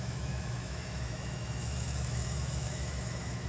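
Flexible-shaft rotary tool running steadily with a low motor hum while its bit opens up a small hole in a rosewood burl pendant for an eye hook; a higher hiss joins for a second or so in the second half.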